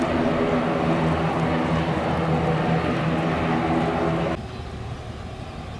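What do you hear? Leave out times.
Steady droning hum with several held tones from a parked Boeing 737 jet on the apron.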